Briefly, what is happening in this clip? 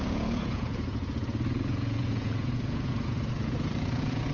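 ATV engine running while being ridden, its pitch rising and falling with the throttle, over a steady rushing noise.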